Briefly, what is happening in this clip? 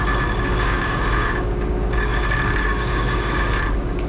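Minneapolis Moline A4T 1600 tractor engine running steadily while the transmission is worked.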